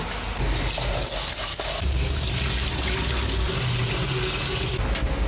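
Dry red rice poured into a stainless steel rice cooker pot, then tap water running into the pot in a steady rush that stops suddenly about four and a half seconds in.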